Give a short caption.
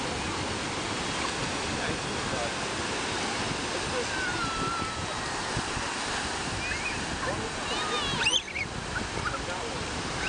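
Ocean surf breaking and washing up a sandy beach, a steady rushing wash, with wind on the microphone and a few faint children's shouts.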